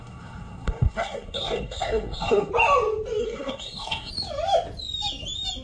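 A dog whining and whimpering in a run of short, high cries that waver up and down in pitch, starting about a second in.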